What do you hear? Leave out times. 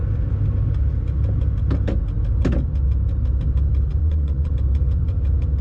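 Freight locomotive running in its cab.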